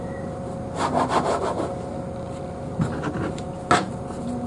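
Plastic dough scraper pressed and worked through bread dough against a plastic cutting board: a short scraping rub about a second in, then a few sharp clicks near the end. A steady hum runs underneath.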